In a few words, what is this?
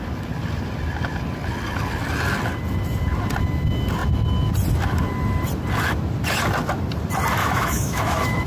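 RC car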